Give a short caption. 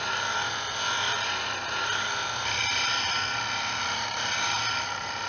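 Homemade benchtop belt-and-disc sander's motor switched on and running with a steady hum.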